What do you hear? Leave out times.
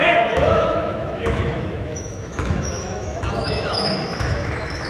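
Basketball dribbled and bouncing on an indoor court during play, with repeated knocks, under the shouts of players and spectators, all echoing in a large sports hall.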